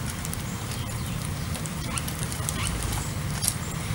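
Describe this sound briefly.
House sparrows pecking at birdseed on asphalt.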